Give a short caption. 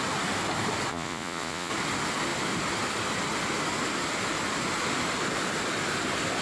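A flooded river in spate rushing and churning: a steady, loud wash of fast, muddy water.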